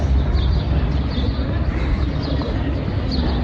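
Outdoor ambience of a quiet town square: a steady low rumble, with faint short high sounds recurring about once a second.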